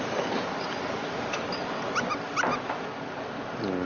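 Ramen noodles being slurped from bowls: a continuous wet sucking noise with a couple of short rising squeaks a little past halfway.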